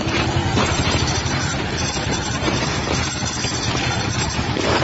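Spinning reel being worked against a hooked fish: a rapid run of faint clicks and scratches from the reel.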